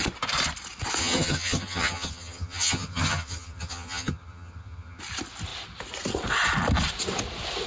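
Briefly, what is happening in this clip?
Foil trading-card packs and cards being handled: a run of soft, irregular crinkles, taps and tearing sounds.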